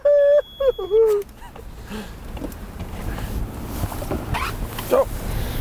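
A man's loud, drawn-out yell lasting about a second and a half, then a boat's outboard motor running up as the boat gets under way. Its low rumble grows steadily, with water and wind noise over it.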